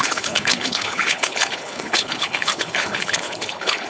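Water splashing and dripping in quick little strokes as a rubber sluice mat is dipped and swished in a plastic gold pan full of water, rinsing the trapped concentrate out of the mat.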